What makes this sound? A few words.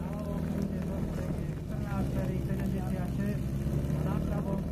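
fire pump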